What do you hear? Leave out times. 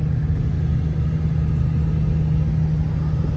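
Ford Mustang V8 heard from inside the car while driving: a loud low road-and-engine rumble.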